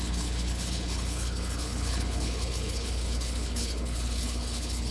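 Steady low machine hum, with a few faint steady tones above it.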